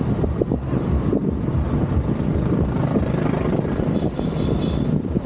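Steady rumble of heavy motor traffic on a busy main road: engines and tyres of passing vehicles, heard from a bicycle riding among them.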